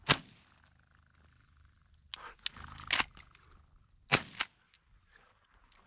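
Two shotgun shots from a Benelli 20-gauge semi-automatic about four seconds apart, with a few smaller sharp clacks between them as the bolt, stuck open after the first shot, is slammed forward by hand.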